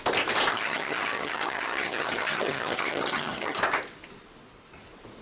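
Audience applauding: a burst of many hands clapping for about four seconds, then dying away.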